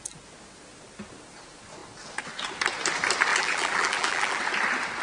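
Audience applause, starting about one and a half seconds in, building and then dying away near the end.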